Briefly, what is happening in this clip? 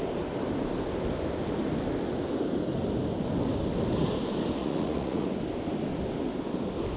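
Ocean surf breaking and washing over the rocks in a steady wash, with wind buffeting the microphone.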